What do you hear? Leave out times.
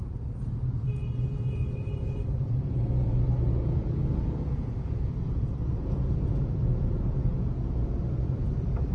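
Cabin noise of a Suzuki Alto VXL AGS with its 660 cc three-cylinder engine under way.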